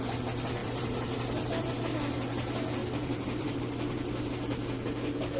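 DTF film printer running, a steady mechanical hum of its fans and motors with an even hiss over it.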